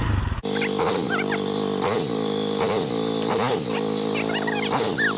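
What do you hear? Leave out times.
Dirt bike engine running close by.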